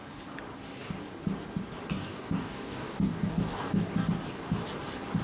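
Marker pen writing on a whiteboard: a run of short, irregular strokes and taps as words are written, starting about half a second in and coming faster in the second half.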